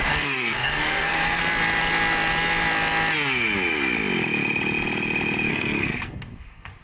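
Brush cutter's small petrol engine being revved: a few quick throttle blips at the start, held at high speed, then the throttle is released about three and a half seconds in and it falls to a lower idle. Near the end the sound drops away for about a second and a half, then comes back.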